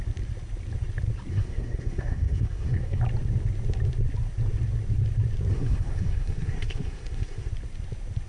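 Muffled low rumble of water moving against an underwater camera housing, with scattered faint clicks and ticks.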